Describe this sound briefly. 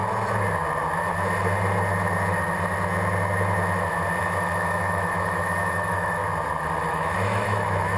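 Quadcopter's electric motors and propellers droning steadily, heard from the GoPro carried on it, with the pitch wavering now and then as the rotor speeds change.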